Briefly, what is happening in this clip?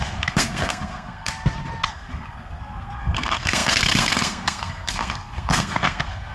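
Black-powder muskets firing blanks in a mock battle: scattered single shots throughout.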